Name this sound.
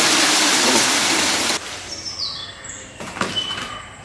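rain, birds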